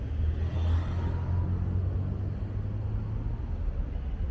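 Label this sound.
road traffic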